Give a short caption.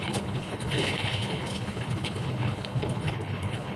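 Water trickling and dripping down the seashell tiers of a small tabletop fountain into its basin.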